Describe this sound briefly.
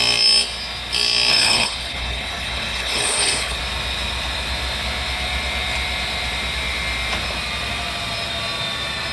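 Chevalier FSG-618 surface grinder's 1 HP spindle taking a heavy cut on a metal workpiece.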